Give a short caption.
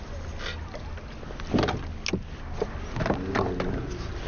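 Fishing gear handled aboard a plastic kayak: several knocks and clicks as the rod and tackle are moved about against the hull, over a steady low rumble.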